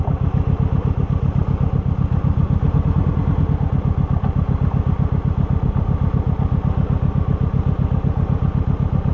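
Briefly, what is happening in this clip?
Motorcycle engine idling with an even pulsing beat.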